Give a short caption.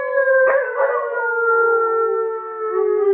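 Dog howling.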